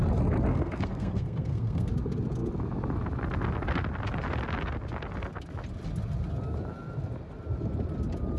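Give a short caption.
2010 Tesla Roadster's electric motor whining under heavy wind and road noise during a hard autocross run.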